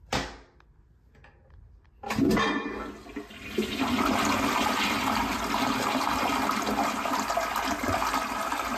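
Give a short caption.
A Kohler toilet flushing.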